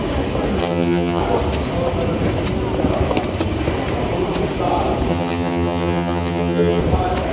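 Street ambience: wind rumbling on the microphone, with faint voices of passers-by and light footsteps on paving.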